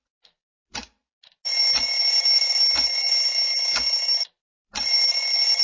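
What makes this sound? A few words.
alarm clock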